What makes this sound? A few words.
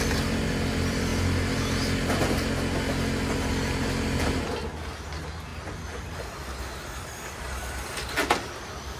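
RC car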